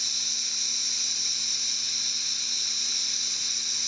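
Lawn sprinklers spraying water: a loud, steady high-pitched hiss.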